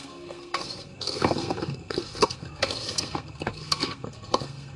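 Metal spoon stirring and scraping in a stainless steel bowl, clinking against the sides as governor plums are tossed with chili salt. Sharp clinks come one after another, with a denser rattling, scraping stretch about one and a half seconds in.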